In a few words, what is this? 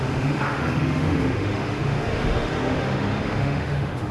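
van engine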